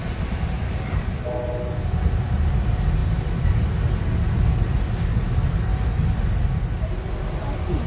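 Steady low rumble of a moving passenger train heard from inside the carriage, with a brief higher tone about one and a half seconds in.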